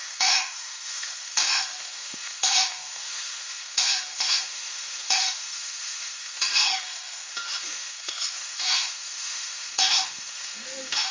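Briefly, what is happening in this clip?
Egg chowmein sizzling on a large iron tawa as it is stirred and tossed to mix in scrambled egg.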